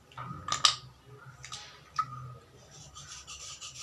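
Knife blade scraping wet slate pencils: a few separate scrapes, then a quick run of short scraping strokes in the last second or so.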